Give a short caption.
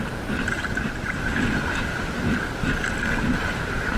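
Stand-up paddle board paddle strokes pulling through calm water, with a steady faint high hum underneath and a few sharp clicks.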